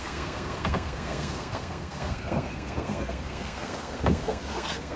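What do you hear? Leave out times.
Wind buffeting the microphone and the sea rushing along the hull of a small sailboat under way in choppy water, with a few short knocks.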